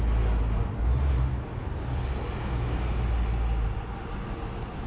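Outdoor background noise: a steady low rumble with no distinct event.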